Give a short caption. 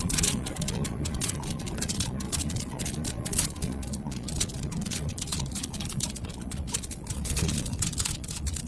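Vehicle driving on a dirt road.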